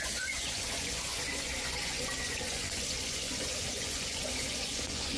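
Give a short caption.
Water trickling and splashing as it falls in thin streams off a rock-and-boulder garden cascade into a small pool.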